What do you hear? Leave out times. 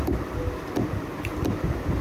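Paperback children's picture books being handled and flipped through in a cardboard box: irregular light knocks and taps of covers and pages against each other and the box, over a steady low rumble of handling noise.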